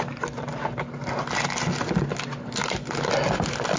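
Cardboard card box being pried and torn open by hand: scattered crinkles and snaps from the flap and its wrapping, the sharpest snap about one and a half seconds in and another cluster near the end.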